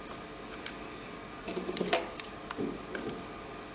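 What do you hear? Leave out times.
Light clicks and taps of a small screwdriver and screw on a laptop's metal hard-drive bracket while the drive is screwed back in.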